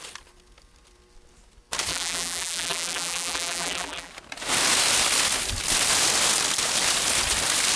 Rustling Packing Paper
Rustling around and crushing packing paper.